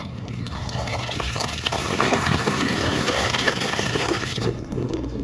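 Water pouring and trickling out of a KOKIDO rechargeable handheld pool vacuum, switched off, as it is lifted out of a hot tub and drains back into the water. The pouring builds, then stops suddenly about four and a half seconds in.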